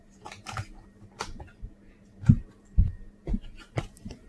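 Sports trading cards being handled: faint, scattered clicks and soft taps, with a few light low taps in the middle.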